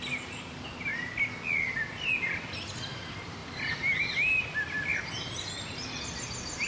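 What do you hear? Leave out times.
A chorus of small songbirds chirping, many short quick calls overlapping.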